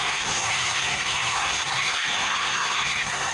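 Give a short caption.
Running noise heard inside a train cab at speed, sped up by the four-times timelapse.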